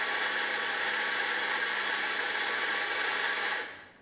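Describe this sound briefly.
Electric espresso grinder grinding coffee beans into a portafilter.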